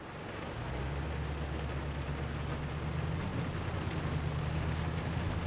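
Rain and tyre noise heard inside the cab of a 2020 Toyota Tundra TRD Pro driving on a wet dirt road. The truck's 5.7-litre V8 comes in as a steady low drone about a second in and grows slightly louder.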